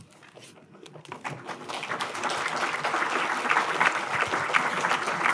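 Audience applauding: a few scattered claps that swell into steady applause about one and a half seconds in.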